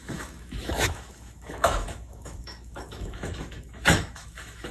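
A door being unlatched and opened: a few sharp clicks and knocks, with a low rumble of handling underneath.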